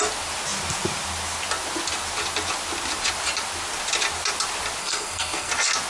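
A socket wrench's ratchet clicking in short, irregular runs of sharp ticks as a 10 mm bolt is backed out on a small engine.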